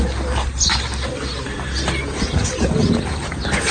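Puppies stirring in a cardboard box as a hand handles them: faint shuffling and scratching against the cardboard, with a few soft knocks.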